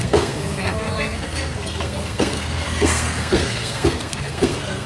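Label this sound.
rotisserie grill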